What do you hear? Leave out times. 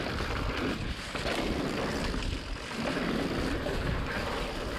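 Mountain bike descending a dirt trail at speed: wind buffeting the microphone over the rumble of tyres and the rattle of the bike.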